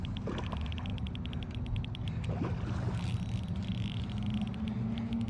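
An engine runs steadily with a low hum. Over it comes a rapid, even run of clicks from a spinning reel being cranked during the retrieve.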